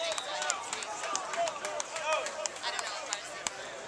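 Many players' and coaches' voices calling and chattering at once, indistinct, with scattered sharp clicks.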